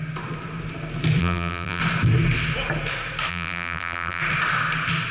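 Volleyball being struck several times during a rally, sharp smacks and a duller thud, echoing in a large sports hall.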